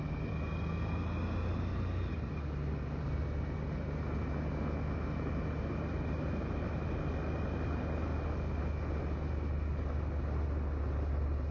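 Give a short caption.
Triumph Sprint GT motorcycle's three-cylinder engine under way at road speed.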